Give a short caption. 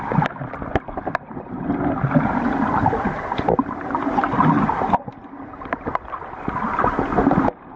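Muffled water sloshing and gurgling, heard through a camera held just under the surface.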